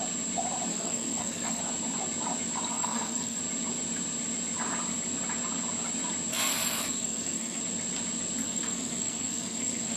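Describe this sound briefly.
Orange juice running from a stainless-steel filling valve into small plastic bottles, over a steady hiss and hum of machinery.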